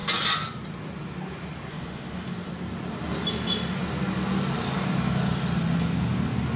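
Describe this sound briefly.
Metal spatula scraping and clanking against a steel wok while fried rice is stir-fried, with a light sizzle and a steady low rumble underneath. The clanks come in scattered strikes.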